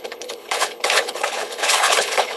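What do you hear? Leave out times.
Rubbish being handled and cleared from a littered floor: irregular rustling, crackling and clicking of plastic sacks, cloth and dry debris, with footsteps on the rubble, over a faint steady hum. The busiest, loudest crackling comes in patches.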